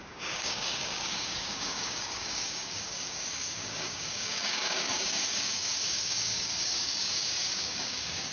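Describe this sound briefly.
A couple of sharp clicks from a lighter at the fuse.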